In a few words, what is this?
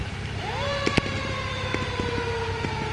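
fire engine siren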